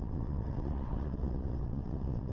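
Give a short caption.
Steady rush of wind and tyre noise from a car driving at road speed, heaviest in the low end.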